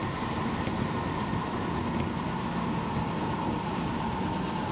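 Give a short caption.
Seibu Railway electric commuter train running along the line: a steady rumble of wheels on the rails.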